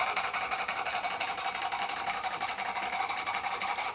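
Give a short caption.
Märklin 16051 twin-cylinder compound stationary model steam engine running on live steam, a fast, steady mechanical clatter from its cylinders, valve gear and crankshaft.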